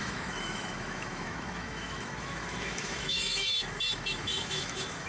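Road traffic noise and wind rush from riding along a busy street. About three seconds in, a high-pitched vehicle horn gives a half-second honk, then several short toots.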